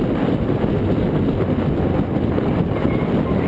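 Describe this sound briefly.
Steady rush of wind and road noise picked up by a camera mounted on a car's front tow hook while the car drives at speed.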